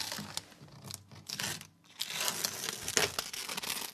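Masking tape being peeled off a wall, ripping and crinkling, in two goes with a short pause about two seconds in.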